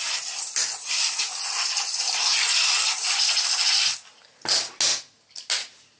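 Worcestershire sauce poured in a thin stream from a dasher-top bottle, trickling into a puddle of liquid seasoning in an aluminium baking tray: a steady hiss that stops abruptly about three and a half seconds in. After it come four or five short, separate sounds as the bottle is handled.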